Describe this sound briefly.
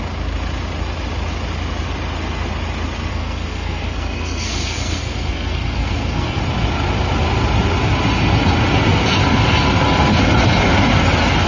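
Oslo Ekebergbanen light-rail tram.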